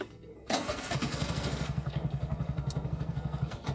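Bajaj Maxima Z auto-rickshaw engine started with the key: a short burst of cranking about a second in, then it catches and idles with a rapid, even beat.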